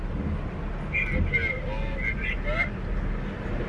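Steady low rumble of a car heard from inside the cabin, with a faint voice in it.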